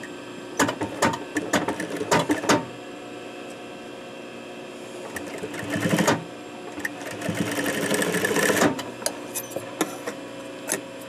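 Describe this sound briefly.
Juki industrial sewing machine stitching in short bursts.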